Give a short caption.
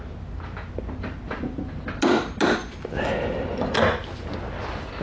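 Click-type torque wrench set to 66 foot-pounds, tightening a motorcycle fork damper assembly and clicking as it reaches torque.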